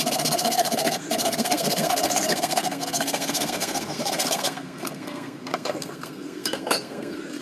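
Junior hacksaw cutting through a square aluminium profile in quick back-and-forth strokes, a steady rasping that stops about four and a half seconds in. A few light clicks and knocks follow as the cut metal pieces are handled.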